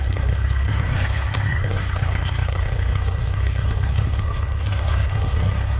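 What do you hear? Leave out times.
Ferguson TED20's 2.1-litre four-cylinder petrol/TVO engine running steadily under load, pulling a two-furrow mounted plough through the soil. A few sharp clicks sound over the engine.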